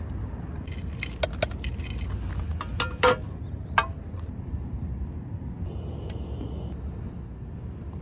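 Metal rocket stove parts clinking and tapping as gloved hands handle them: a run of sharp metallic clinks, some briefly ringing, between about one and four seconds in, over a low steady rumble.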